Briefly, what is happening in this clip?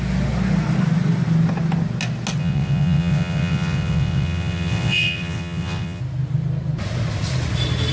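Steady low mechanical rumble, with a few sharp clicks.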